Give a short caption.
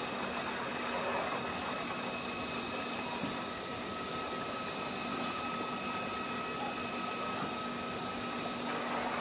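Electrolyte rushing into the Blue Arc machine's tank as it fills, a loud steady gush of liquid.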